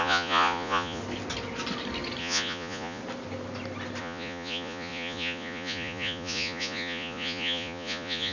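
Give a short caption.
Small birds chirping in short, high calls, scattered all through.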